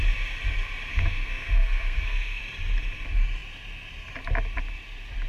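Irregular low buffeting and rubbing on a helmet-mounted camera's microphone as the firefighter moves, over the steady running noise of fire apparatus. A few sharp clicks come about four and a half seconds in.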